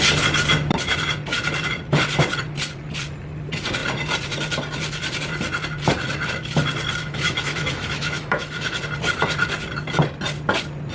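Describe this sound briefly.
Pestle grinding garlic and red chilies in a shallow cobek mortar: a rasping, rubbing scrape with irregular knocks as the stone strikes the bowl.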